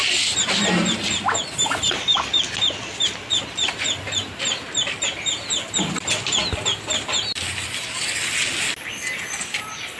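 Chicks peeping: a fast run of short, high, falling peeps, about four a second, faint, stopping about three-quarters of the way through.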